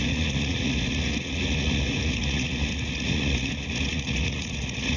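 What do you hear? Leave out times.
Suzuki GSX-R1000's inline-four engine running at a steady cruise, heard from the rider's seat over wind and tyre hiss on a wet road.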